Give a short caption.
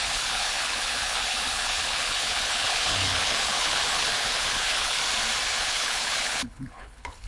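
Bacon sizzling in a frying pan on a portable gas stove, a steady loud hiss with a few soft knocks of the spatula against the pan.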